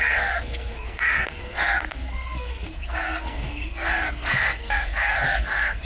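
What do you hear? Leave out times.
A flock of crows cawing over and over.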